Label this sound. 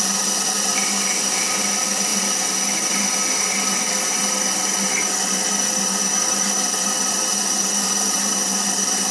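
wood lathe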